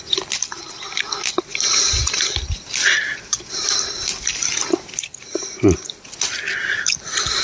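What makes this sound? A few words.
rustling leaves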